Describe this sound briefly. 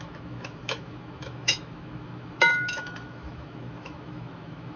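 Scattered small metallic clicks and taps of hand tools and hardware against the S&S Super E carburetor's air cleaner as it is fitted.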